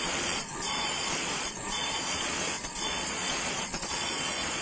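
Electric motor-driven abrasive grinding disc grinding the teeth of a long steel saw blade, sharpening them: a harsh, steady grinding hiss with a short break about once a second.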